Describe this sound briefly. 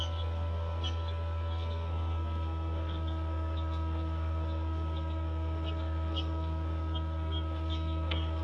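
Newly hatched chicks peeping inside an incubator: many short, high cheeps in quick succession, over the incubator's steady hum.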